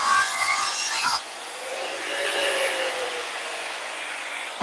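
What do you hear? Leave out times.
Angle grinder grinding the welded joint of a steel reinforcement plate on an Eaton truck rear axle housing, the disc whining under load.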